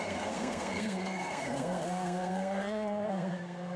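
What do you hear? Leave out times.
Rally cars at full speed on a tarmac stage: engines revving hard, the pitch climbing and dropping again and again through gear changes.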